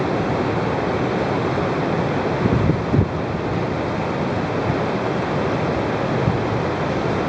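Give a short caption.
Steady roar of a big, muddy whitewater rapid churning and crashing.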